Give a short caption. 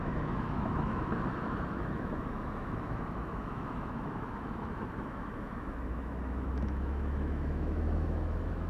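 Passing car traffic at an intersection.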